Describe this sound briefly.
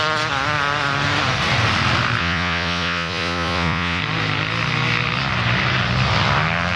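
Several motocross bike engines revving hard around the track, their pitch rising and falling as they accelerate and back off, overlapping as bikes near and fade.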